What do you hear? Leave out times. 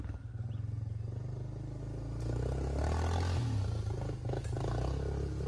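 Quad ATV engine running and revving as it drives through a mud trail.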